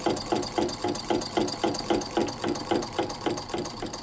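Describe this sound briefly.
A two-cylinder solenoid engine running: a rapid, even mechanical clatter of its solenoids pulling in turn and its cam-operated micro switches clicking. It grows gradually quieter.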